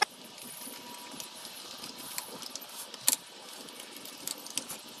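Small metal clicks and taps as carburetor top-cover screws are picked out of a metal parts tray and set into a Weber IDF-type carburetor: a handful of sharp clicks, the loudest about three seconds in.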